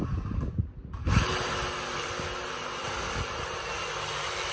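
Reciprocating saw cutting across a calf's skull: it starts a little over a second in, runs steadily and loudly, and cuts off near the end.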